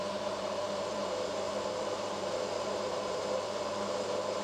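Drill press running steadily as a 5 mm twist drill bores dry into grey cast iron, with a constant motor hum.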